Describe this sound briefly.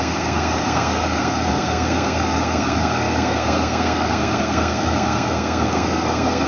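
Caterpillar E200B excavator's diesel engine running steadily as the machine crawls forward on its tracks.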